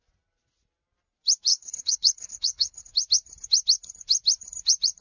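Cinereous tit (gelatik batu) singing a fast, rolling series of short, high, rising whistled notes, several a second. It starts about a second in and keeps going.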